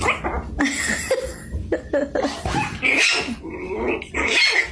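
A small puppy making a rapid run of short, squeaky yips and whines at a large black dog.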